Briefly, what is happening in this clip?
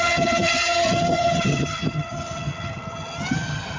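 Dynam Hawksky RC glider's electric motor and propeller whining on a four-cell battery. It cuts in suddenly, rises in pitch as the throttle opens, holds.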